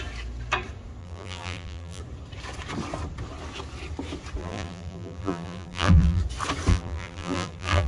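Gloved hand scrubbing and scraping dirt off a bare car floor pan, irregular rubbing strokes on sheet metal. A loud knock about five and a half seconds in, with smaller knocks after it.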